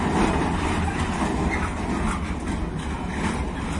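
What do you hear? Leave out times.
A train running past on the line: a steady rolling noise of wheels on rail, with a few brief louder moments.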